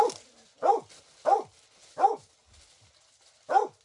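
A dog barking: four quick barks about two-thirds of a second apart, then a pause and one more bark near the end. Each bark drops in pitch.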